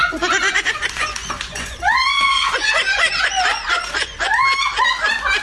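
Women laughing hard, with high-pitched shrieking squeals that rise and fall; a loud shriek of laughter comes about one and a half seconds in.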